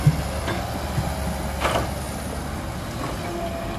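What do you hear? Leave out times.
Heavy diesel earthmoving machinery running steadily with a low rumble, with several sharp knocks and clanks of metal at intervals.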